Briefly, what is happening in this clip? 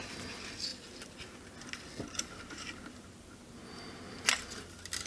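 Small clicks, taps and a dull knock of hand tools being handled against a circuit board as copper desoldering braid and a soldering iron are set onto a solder joint.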